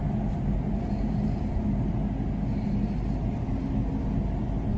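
Steady low engine drone with a constant hum, like a large engine or generator idling.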